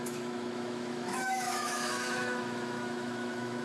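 The vacuum pump of an A/C recovery-recharge station (CoolTech 34788) running steadily, pulling a vacuum on a car's freshly sealed A/C system to boil off moisture. It is a steady hum, with a brief hiss swelling up about one and a half seconds in and fading.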